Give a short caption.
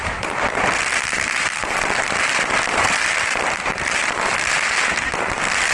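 New Year's fireworks and firecrackers going off all around in a dense, continuous crackle of rapid pops, with a few louder bangs scattered through.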